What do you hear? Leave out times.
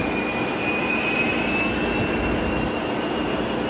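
Twin-engine business jet's turbofans running with a high whine that climbs steadily in pitch.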